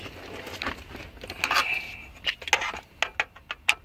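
Sharp metal clicks and a short scrape from a screwdriver and hands working at a car radio's steel mounting bracket and its Phillips screws. The clicks come quickly near the end.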